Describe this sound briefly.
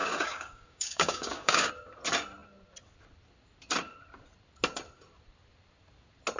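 Pearl Metal black metal stacking rack being unfolded and stacked: its wire legs and metal top knock together and against the wooden table in irregular clanks and clinks with short ringing.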